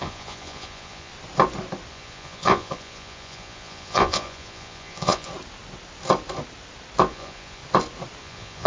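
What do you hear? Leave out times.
Knife chopping food on a cutting board.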